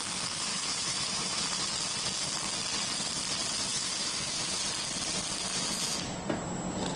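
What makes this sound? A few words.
MIG welder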